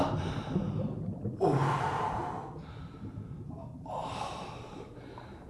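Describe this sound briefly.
A man gasping for breath in about four heavy, open-mouthed breaths, the first the loudest and each later one weaker and further apart.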